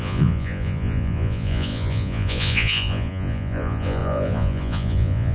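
Fried chicken quarter leg being torn apart by hand: the crisp skin and meat crackle and tear, with a few sharp crackles about two and a half seconds in and again near the end, amid soft handling sounds.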